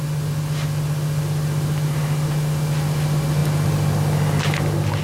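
Steady low hum, with a faint tick about a second in and two quick clicks near the end.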